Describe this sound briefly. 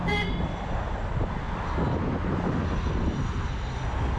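Riding an electric scooter at speed: steady wind rush on the microphone mixed with the rumble of the tyres on the path.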